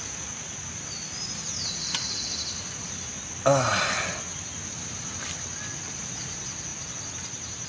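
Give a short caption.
Insects buzzing with a steady high tone in the background.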